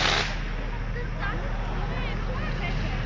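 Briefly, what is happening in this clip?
Outdoor crowd voices over a steady low hum.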